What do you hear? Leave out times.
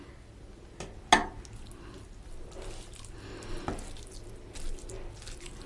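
Close-miked chewing and biting of chicken curry and fried rice, with many small wet mouth clicks.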